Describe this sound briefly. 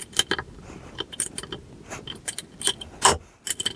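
Hand assembly of aluminium CNC parts: small metal parts and screws clinking, tapping and being handled.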